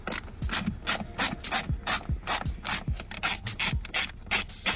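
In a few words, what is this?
ratchet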